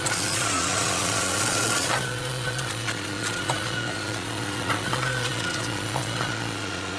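Dyna firewood processor running: its engine hums steadily under a higher whine that dips now and then as the machine works. A few sharp cracks and knocks of logs being split sound over it, one clear one about one and a half seconds in.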